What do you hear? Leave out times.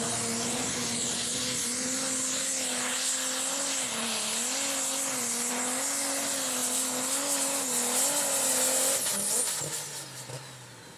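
Competition pulling tractor's engine running hard under load on a pull.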